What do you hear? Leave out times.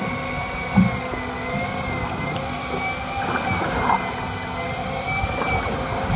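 Fishing boat's engine running steadily, its hum gently wavering over a low rumble.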